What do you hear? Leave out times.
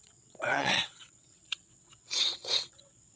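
A person slurping and sucking in five short, loud bursts while eating cooked snails and sipping their broth.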